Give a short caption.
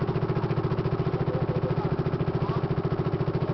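Small boat's engine running steadily at cruising speed while under way, loud and unchanging throughout.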